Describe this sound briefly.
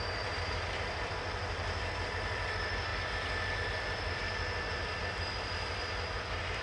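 Two Canadian Pacific diesel locomotives passing with an intermodal freight train.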